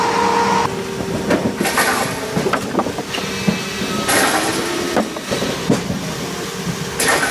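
Tajfun RCA 480 Joy firewood processor running with a steady hum. Split firewood drops off the top of its outfeed conveyor onto the pile as a series of sharp wooden knocks and several short bursts of clattering.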